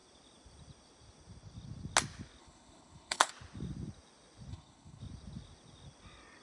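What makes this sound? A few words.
handclap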